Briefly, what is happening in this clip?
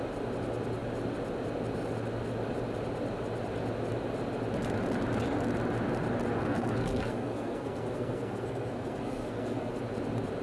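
Steady road and engine noise inside a moving car on the freeway: a low, even hum under tyre rush.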